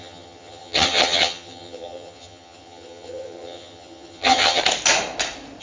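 Airsoft guns firing: a quick cluster of three or four sharp cracks about half a second in, and a longer run of cracks and clacks from about four to five seconds in, with a few fainter clicks after.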